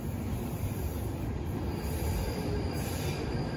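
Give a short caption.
London Underground train running into the platform with a heavy rumble, its wheels and brakes squealing in high thin tones.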